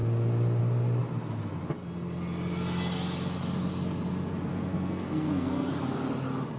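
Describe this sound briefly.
Car engine heard from inside the cabin on a circuit lap: revving climbs in pitch under acceleration and falls back sharply a few times at gear changes or lifts for corners.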